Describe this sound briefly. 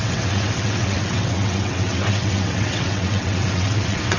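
Squid, bell pepper and onion sizzling steadily in a frying pan while being stirred with a spatula, over a steady low hum.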